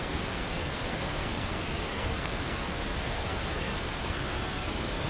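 Steady, even hiss of background noise, with no other sound.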